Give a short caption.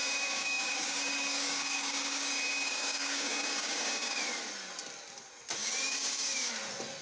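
Makita CL140FD cordless vacuum cleaner running with a steady high-pitched motor whine and rush of air. It is switched off and on again several times, its whine dying away as it stops and rising as it restarts.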